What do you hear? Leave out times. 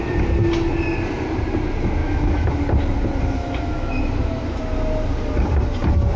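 Seibu 2000 series electric train (set 2057F) running at speed, heard from on board.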